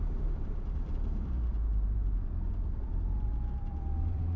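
Turbocharged SR20DET 2.0-litre four-cylinder engine of a 1973 Datsun 240Z running at road speed, a steady low drone whose note shifts a little about one and a half seconds in and again near the end.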